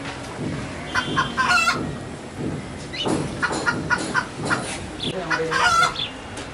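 Chickens clucking and calling in short, pitched bursts, once about a second in and again through the middle of the stretch.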